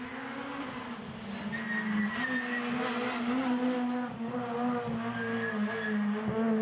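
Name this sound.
rally car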